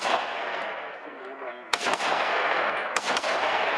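Three rifle shots, one at the start, one about two seconds in and one a little after three seconds, each followed by a long echo.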